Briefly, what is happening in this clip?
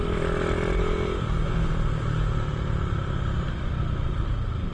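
Small motor scooter engine running under way.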